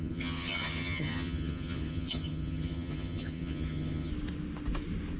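Forks and knives clinking against plates during a meal: a few sharp, scattered clinks, the loudest about two seconds in, over a faint steady hum.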